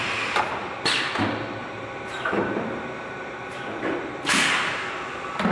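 Automated sheet-metal production machinery running with a steady hum, broken by about five sharp clunks in six seconds, each trailing off in a short hiss.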